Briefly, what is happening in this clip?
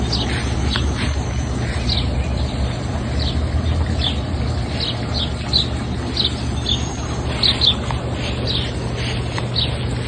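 Small birds chirping.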